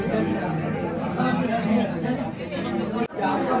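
Many people talking at once: the chatter of a crowded restaurant dining room, briefly cutting out about three seconds in.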